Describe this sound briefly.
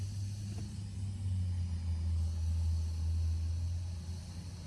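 A long, hard draw on a disposable vape pen.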